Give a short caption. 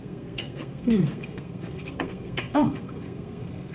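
A woman eating salad.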